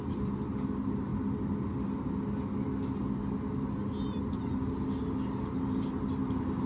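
Steady drone heard inside the cabin of a Boeing 737 MAX 8 with its CFM LEAP-1B engines idling while stationary before taxi, with several constant low hum tones over an even rush of noise.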